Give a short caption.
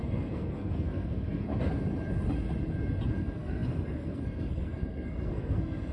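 Freight cars of a passing Canadian National freight train rolling by: a steady rumble with clickety-clack of wheels over the rails.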